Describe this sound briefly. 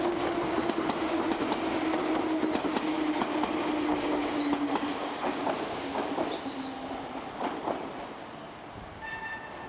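A Meitetsu electric train passing, its wheels clattering over the rails.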